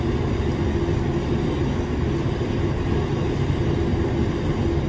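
Steady drone of shop machinery running, an even rumble with a constant hum and no hammer blows.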